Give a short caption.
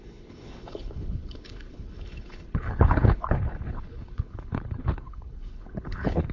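Irregular knocks, rustles and low rumbles from an action camera being handled, with water sloshing as hands reach in among seaweed-covered rocks in a shallow rock pool.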